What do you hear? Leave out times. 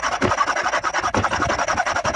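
Fine-toothed hand saw cutting across a wooden board in rapid short strokes.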